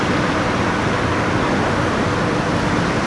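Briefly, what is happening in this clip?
Steady, loud rushing noise on the open deck of a ferry.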